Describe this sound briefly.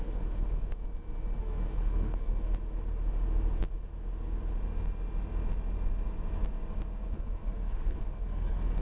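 Volvo B12BLE bus heard from inside the cabin while driving: a steady engine drone and low road rumble, with occasional short clicks and rattles.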